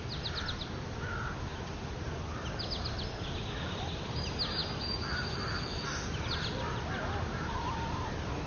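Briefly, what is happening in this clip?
Birds chirping and calling, with short whistles and quick trills, over a steady low rumble.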